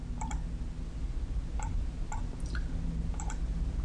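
Computer mouse buttons clicking: a series of short, sharp clicks, mostly in quick pairs, a few each second.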